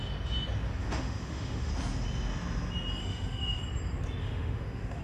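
Small screw being turned into an old sewing machine's needle bar fitting, with short high metallic squeaks and scraping and a couple of light clicks over a steady low hum.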